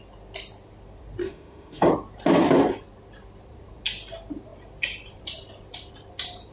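A person eating with chopsticks from a bowl: close chewing and lip smacks with light clicks. There is a louder, longer sound about two seconds in.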